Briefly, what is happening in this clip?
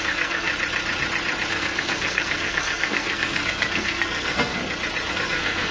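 Stationary engine that drives a band sawmill through belts and pulleys, running steadily at an even speed. A few sharp knocks stand out over it.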